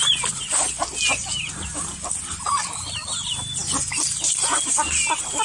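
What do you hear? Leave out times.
A flock of free-range chickens clucking, many short high calls scattered throughout, with light scattered clicks.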